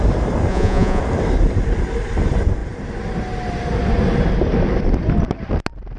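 Wind rushing over a bicycle-mounted GoPro at about 28 mph while the rider coasts. Near the end the rushing drops away and two sharp knocks follow as the camera breaks loose from its mount and hits the road.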